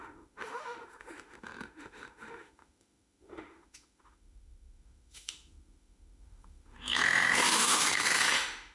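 Latex balloon handled and squeezed in the fingers, its rubber rubbing and creaking softly. Near the end, for about a second and a half, air and white liquid spurt loudly out of the balloon's neck with a rapid fluttering rattle.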